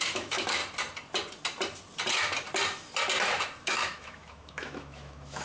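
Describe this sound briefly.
Spice shakers rattling and clinking over a raw chicken in a stainless steel roasting tray, with knocks of the metal tray as the bird is handled.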